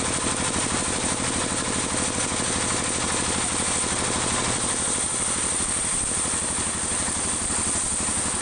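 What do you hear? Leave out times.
Band saw running steadily as it rips a dry teak offcut lengthwise into a 2 cm board. The sound turns duller.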